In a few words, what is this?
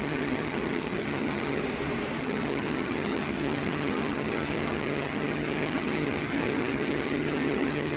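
bird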